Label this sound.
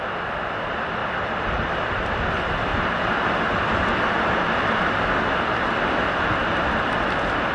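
outdoor ambience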